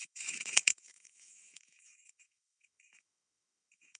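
About a second of rustling, crackling noise with a sharp click near its end, then faint scattered crackles, picked up by a participant's open microphone on a video call.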